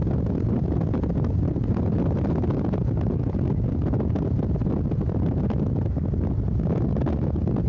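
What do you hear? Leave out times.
Strong wind rumbling across the microphone: a loud, steady, low noise with faint scattered ticks through it.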